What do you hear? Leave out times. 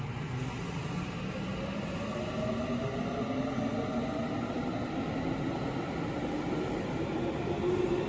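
Tokyu 3000 series electric train pulling away, its Toshiba IGBT-VVVF inverter and traction motors whining in several tones that rise steadily in pitch as it gathers speed.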